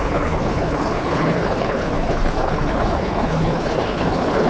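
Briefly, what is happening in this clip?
Delhi Metro train pulling into an underground station and running past, a steady rumble that grows slowly louder.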